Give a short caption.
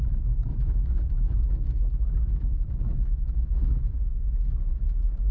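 Car driving on a gravel track, heard from inside the cabin: a steady low road and engine rumble with scattered faint ticks and rattles.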